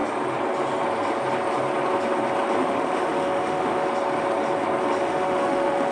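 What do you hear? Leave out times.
TV-4 "Shkolnik" school lathe running steadily, its gears giving a constant whine while the cutter turns down a metal bar and peels off a long chip.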